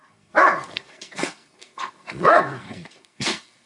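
Dog barking in play: two loud barks, about half a second and two and a half seconds in, with shorter sharp barks between them and another near the end.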